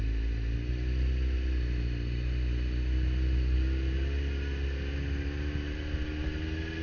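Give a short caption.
Suzuki GSX-R750 inline-four engine, heard from the rider's helmet.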